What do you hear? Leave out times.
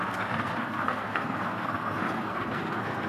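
Log debarking machine running: its toothed rollers tumble a trough full of thin wooden poles, stripping off the bark.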